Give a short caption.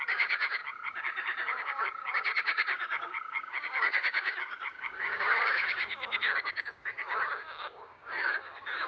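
A chorus of frogs croaking from a reedy pond.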